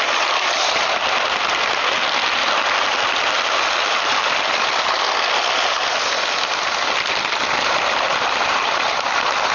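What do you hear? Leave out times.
LEGO trains running on plastic track close by: electric train motors whirring and wheels rattling over the rails, a steady dense clatter.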